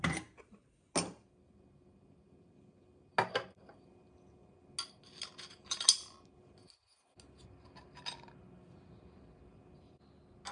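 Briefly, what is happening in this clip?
Aluminium puttu steamer parts knocking and clinking as they are handled and fitted together.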